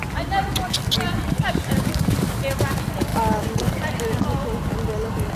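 New Forest pony's hooves striking the sand arena as it canters and jumps, a run of dull hoofbeats at an uneven rhythm, with indistinct voices in the background.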